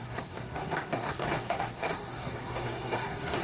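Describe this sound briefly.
Diced vegetables, bacon and rice sizzling and frying in a metal sauté pan over a gas burner as the pan is tossed and stirred, the sizzle swelling louder in several stretches. A steady low hum runs underneath.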